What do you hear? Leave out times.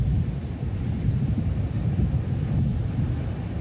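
Heavy ocean surf breaking and churning over a rocky shore: a loud, steady, deep roar of whitewater with no single crash standing out.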